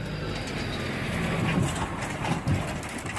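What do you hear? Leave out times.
A diesel semi tractor-trailer drives across a railroad grade crossing close by. Its engine grows louder as it approaches.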